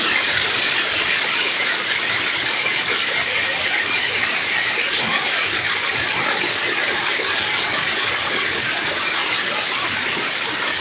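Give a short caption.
Water pouring down a sloped concrete dam spillway and crashing into the river below, a steady, even rush.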